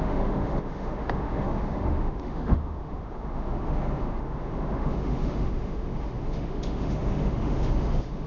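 R142 subway train running at speed, heard from inside the car: a steady low rumble of wheels on track, with a few sharp clicks and knocks along the way.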